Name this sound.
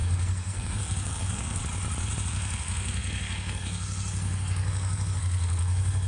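motor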